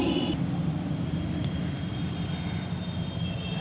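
Steady low background hum with faint scratching of a pen writing a formula.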